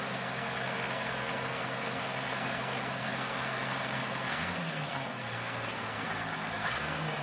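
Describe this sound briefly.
Allis-Chalmers 2800 six-cylinder diesel engine of a 1970 Allis-Chalmers 918 backhoe idling steadily.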